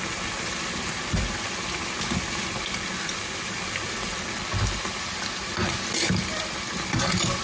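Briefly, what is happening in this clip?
Pieces of pasti dough frying in hot oil in a skillet, sizzling steadily.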